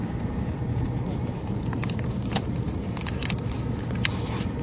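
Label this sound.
cat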